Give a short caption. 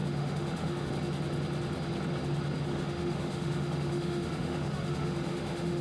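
Fingertips rubbing and kneading a client's damp hair and scalp in a head massage, soft and close, over a steady low hum from room equipment such as a fan or air conditioning.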